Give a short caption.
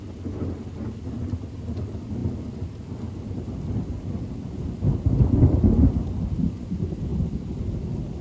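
Thunder rumbling long and low over steady rain.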